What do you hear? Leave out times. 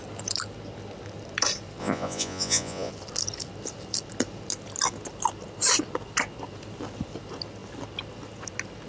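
Close-miked eating of raw marinated shrimp: wet chewing and smacking with sharp, irregular crunches and clicks as the firm, crisp raw shrimp meat is bitten.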